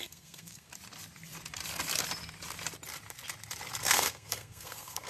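Plastic packaging around a new scooter air filter being handled and opened by hand: a run of irregular crinkles and rustles, loudest about four seconds in, over a low steady hum.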